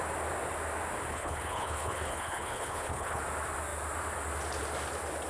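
Steady high-pitched drone of an insect chorus in tropical forest, with a faint thin whistle for a second or so in the middle and a few light clicks.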